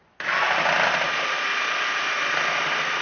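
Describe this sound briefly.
A few scattered clicks and knocks.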